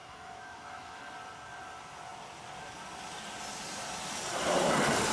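Kintetsu 22000-series limited express electric train, coupled to a 22600-series set, approaching along the track. Its running noise grows steadily louder from about halfway through and is loud near the end as the train draws alongside the platform.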